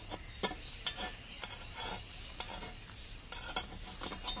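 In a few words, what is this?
fork on pan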